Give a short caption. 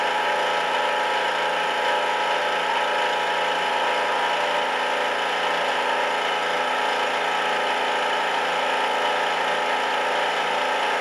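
Indexable APMT 1003 end mill taking a 2 mm deep cut in steel on a small CNC mill: a steady cutting and spindle noise made of many held tones.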